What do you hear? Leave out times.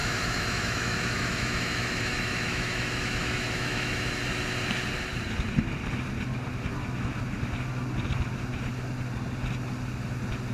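Antique outboard motors running steadily at cruising speed on small boats, with water rushing past the hull.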